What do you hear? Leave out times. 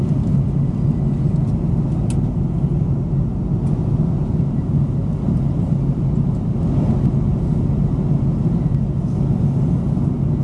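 Steady jet-airliner cabin noise at cruise, heard from a window seat beside a Rolls-Royce turbofan engine: a loud, even low drone with rushing air. There are a couple of faint clicks.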